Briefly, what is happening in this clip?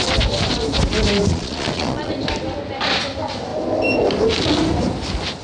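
Handling noise from a phone recording with its picture covered: dense rustling, clicks and knocks on the microphone.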